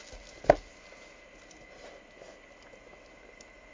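A single sharp knock about a second in as a cardboard jersey box is handled on a tabletop, followed by faint rustling and handling noise.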